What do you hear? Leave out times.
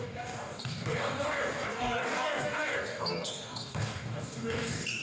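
A basketball dribbling and bouncing on a hardwood gym floor during play, under voices calling and shouting that echo around the gym.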